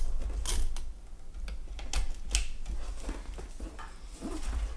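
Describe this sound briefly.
Irregular clicks, taps and rustles of sleeved power-supply cables and their plastic connectors being handled and plugged in.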